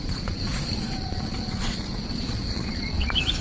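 Crickets chirping in a steady chorus, heard as one unbroken high note. A few short chirping calls come in near the end.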